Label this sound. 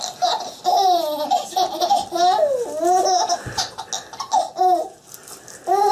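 baby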